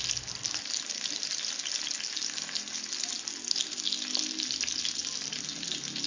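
Marinated chicken pieces deep-frying in hot coconut oil in a kadai: a steady sizzle with fine, continuous crackling.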